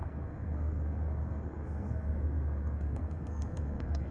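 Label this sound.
tapping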